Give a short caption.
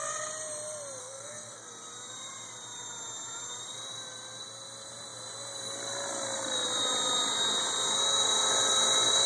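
Electric motor and rotor whine of a Honey Bee FP V2 micro RC helicopter fitted with a CP3 Super 370 main motor and a direct-drive tail motor, wavering in pitch as it flies.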